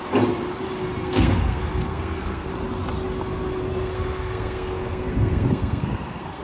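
A motor vehicle's engine running with a steady low hum, which stops near the end; a sharp click sounds about a second in.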